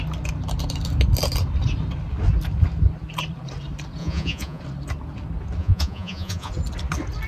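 Crisp pani puri shells crunching as they are bitten and chewed, as a run of short, irregular crackles and clicks over a low, steady hum.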